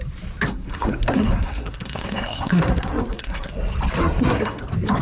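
Spinning fishing reel under heavy load from a large hooked fish, giving a run of fast mechanical clicking that is densest in the middle, with a couple of knocks. A steady low rumble of wind and water runs underneath.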